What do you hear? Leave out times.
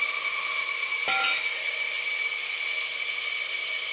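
An Ellis 1600 metal-cutting bandsaw and an older small bandsaw cutting steel stock: the blade screeches steadily over the motor hum, and the sound changes as one cut ends and the next begins.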